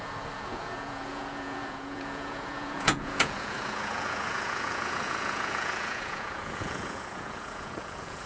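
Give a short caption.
Ursus C-392 tractor's diesel engine idling steadily.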